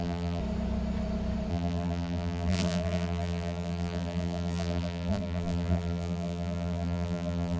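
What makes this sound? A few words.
machinery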